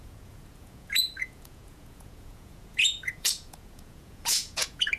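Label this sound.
budgerigar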